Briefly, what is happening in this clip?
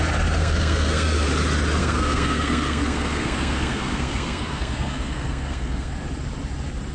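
A vehicle passes.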